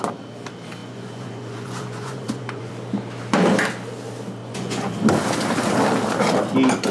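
Metal sheet pans of raw pork being slid out of a refrigerator rack and set down on a stainless-steel counter: a few sharp metallic knocks and clatters a couple of seconds apart, over a steady low hum.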